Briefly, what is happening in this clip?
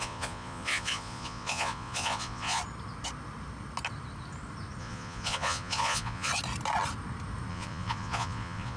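A metal spoon scraping and clinking against a metal canteen cup as chicken is stirred into sauce. It makes scattered sharp clinks and several longer scrapes.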